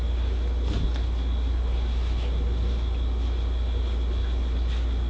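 Steady low room hum with a faint high whine, and a couple of soft rustles of a cotton hoodie being handled and held up, about half a second in and again near the end.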